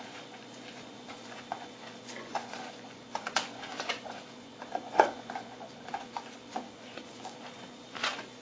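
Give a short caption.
Light, irregular ticks and taps of sliced onions being scraped by hand out of a plastic container and dropping into a steel pot, with the container now and then knocking the rim. A faint steady hum runs underneath.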